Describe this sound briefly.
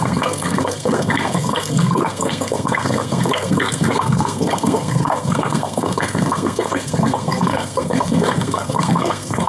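Aquarium bubbler gurgling: a steady, dense stream of small bubble pops without a break.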